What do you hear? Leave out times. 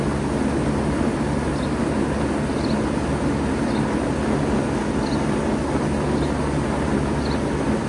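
1995 Bard 3-ton wall-hung heat pump running steadily in cooling mode, a constant mechanical hum with a steady rush of air over it.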